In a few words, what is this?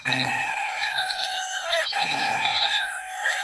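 birds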